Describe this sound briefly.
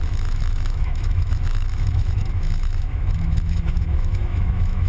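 Mazda Miata driving at speed: a heavy, steady low rumble of road and wind noise, with an engine note that rises and falls a few times.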